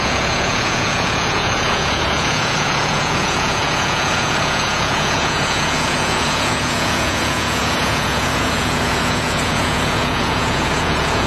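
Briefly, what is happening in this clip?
Diesel engine of a 2006 International truck idling steadily.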